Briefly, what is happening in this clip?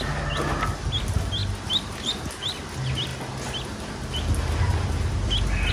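Ducklings peeping.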